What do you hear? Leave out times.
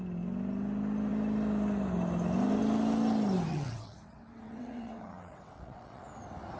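Diesel truck engines revving and accelerating hard, their pitch climbing and dropping through gear changes in several runs.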